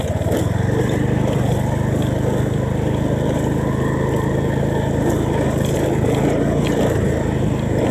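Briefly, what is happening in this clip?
Motorcycle engine running at low speed on a rough dirt track, its pitch stepping up and down a few times as the throttle changes.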